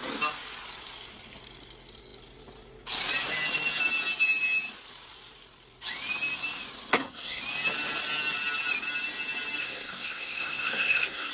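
Handheld angle grinder working on a steel mower deck. It winds down at first, starts again about two and a half seconds in and rises quickly to a steady high whine, winds down, then starts once more about five and a half seconds in and runs on, with a sharp clack about a second later.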